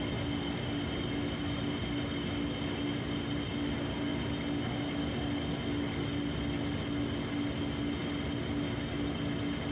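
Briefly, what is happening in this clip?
Pet store aquarium ambience heard up close: a steady low hum of the tank equipment over an even hiss, unchanging throughout.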